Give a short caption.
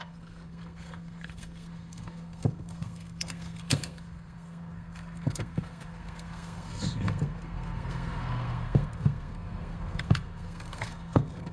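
Scattered metal clinks and knocks of a Toyota Tundra's valve cover being handled and set back onto the cylinder head, over a steady low hum.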